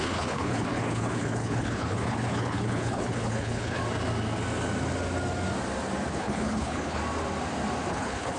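Honda Gold Wing touring motorcycles riding slowly past one after another, their engines running with a steady low hum over street traffic noise. The engine tone shifts about five and a half seconds in as one bike gives way to the next.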